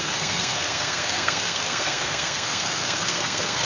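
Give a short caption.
Small brook running and trickling over stones.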